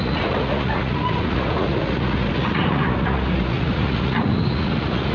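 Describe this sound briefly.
Tour coach's diesel engine running as it drives off a ferry's loading ramp and passes close by, a loud, steady low rumble.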